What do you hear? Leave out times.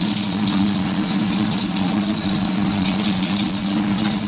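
Egg frying in hot oil in a wok: a steady sizzle over a steady low hum.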